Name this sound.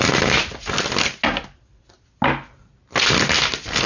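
playing cards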